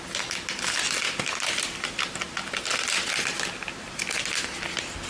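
Paper tea sachet crinkling as it is handled, in irregular clusters of sharp crackles that stop near the end.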